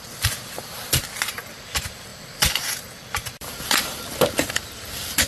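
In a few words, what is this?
wood chopping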